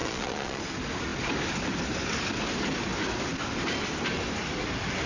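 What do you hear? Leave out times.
Freight cars rolling slowly past close by, their steel wheels rumbling and clattering on the rails.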